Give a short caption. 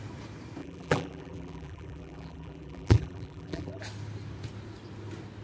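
A foot striking a football on grass.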